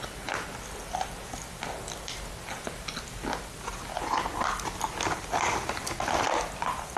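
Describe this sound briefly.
Dry white slate pencils being bitten and chewed.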